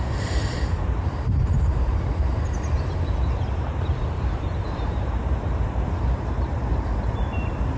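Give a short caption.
Wind rumbling on the microphone over the steady wash of a shallow river.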